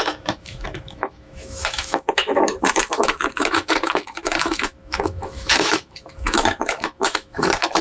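Cordless drill with a Phillips bit tightening small bracket bolts, heard as a run of irregular metallic clicks and clatters.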